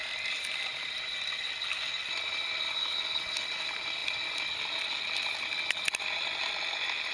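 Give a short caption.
Lego Technic 4x4's electric motor and plastic gear train running continuously with a steady whir and rapid clicking.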